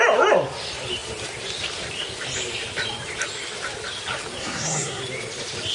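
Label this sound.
dog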